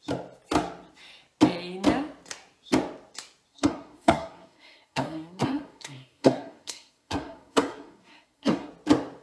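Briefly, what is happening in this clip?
Two people's hands slapping and tapping a wooden tabletop in unison, mixed with hand claps, in a body-percussion table rhythm.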